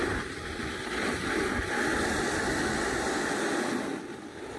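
Snowboard sliding over groomed snow, a steady scraping rush mixed with wind buffeting the microphone; it eases briefly near the end.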